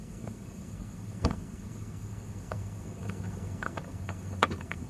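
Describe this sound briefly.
Scattered sharp clicks and knocks of plastic trim pins and a trunk trim panel being pried out and moved.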